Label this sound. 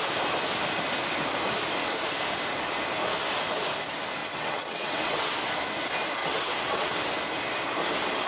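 freight train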